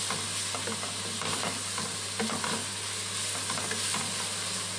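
Julienned onions and sliced chorizo sizzling in a stainless steel pot while a wooden spatula stirs them, with irregular scrapes and taps against the pan. The onions are just starting to soften, early in caramelizing.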